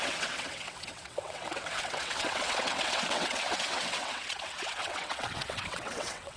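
Dogs splashing and wading through shallow water, a steady run of sloshing and splattering. Wind rumble on the microphone comes in near the end.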